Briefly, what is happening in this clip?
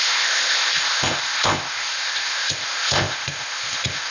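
Hand impact driver struck with a hammer to drive out a field-coil screw on a 12-volt Ford tractor starter. A few scattered knocks come first.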